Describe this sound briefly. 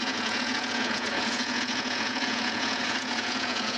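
Small electric gear motor of a tabletop automaton running steadily as it turns plastic gears and wire cranks.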